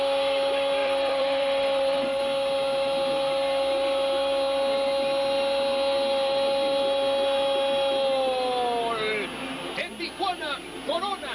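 Spanish-language football TV commentator's long goal cry, '¡Gol!', held on one steady high note for about nine seconds, then sliding down in pitch and breaking off about nine seconds in. Brief talk follows near the end.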